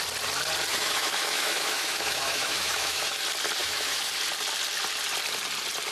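Pieces of boiled pork trotter frying in hot oil in a wok: a loud, steady sizzle just after they go into the pan, with chopsticks stirring them near the end.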